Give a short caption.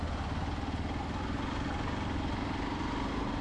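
Motor vehicle engine running steadily while driving along a road, a constant low hum with road and wind noise.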